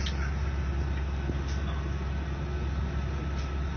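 Okinawa monorail car running, heard from inside the car: a steady low rumble under an even running noise, with a few faint ticks.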